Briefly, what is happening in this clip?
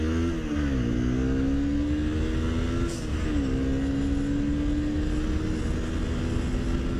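Honda CBR250R's single-cylinder engine accelerating hard through the gears.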